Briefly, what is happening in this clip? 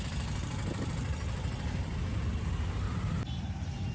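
Steady din of road traffic: motor vehicles' engines idling and running close by in slow, jammed traffic.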